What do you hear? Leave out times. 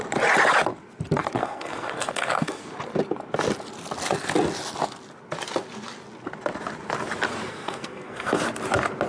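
Foil and plastic trading-card wrappers being torn open and crumpled by hand: a run of irregular crinkling and tearing.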